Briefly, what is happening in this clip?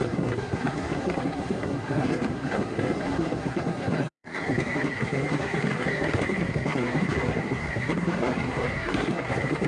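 Electric commuter train running at speed, heard from inside the carriage: a steady rumble of wheels on rails.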